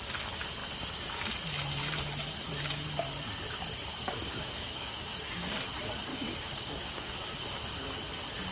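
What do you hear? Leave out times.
Rainforest insects droning steadily in several high-pitched bands, faint, with scattered soft ticks.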